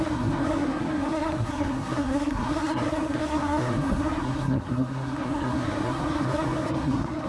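ZLL SG906 MAX 2 quadcopter's motors and propellers whining close to the microphone, their pitch wavering up and down twice as the motors change speed to hold the drone steady. Wind rumbles on the microphone underneath.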